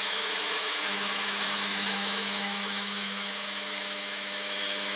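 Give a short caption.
DeWalt plunge track saw running along its guide rail and cutting through a wooden worktop panel, a steady motor whine under load.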